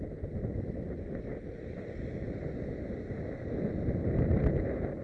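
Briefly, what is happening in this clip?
Wind buffeting a bike-mounted camera's microphone while riding, a steady low rush.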